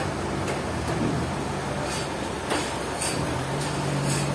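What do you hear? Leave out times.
Toyota 3.5-ton forklift's engine running as it drives.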